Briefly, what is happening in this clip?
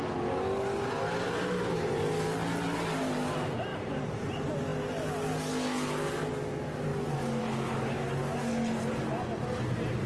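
Several dirt-track stock cars' V8 engines running hard in a race, their pitch rising and falling as the cars accelerate down the straights and lift into the turns, with more than one engine heard at once.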